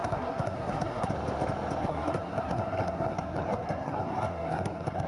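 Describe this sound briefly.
1938 DKW F7's 692 cc two-cylinder two-stroke engine idling steadily with a rapid, even putter.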